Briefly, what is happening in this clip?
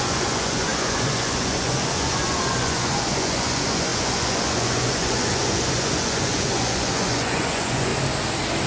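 Indoor fountain jet spraying up and splashing back into its pool: a steady rush of falling water, with faint voices in the background.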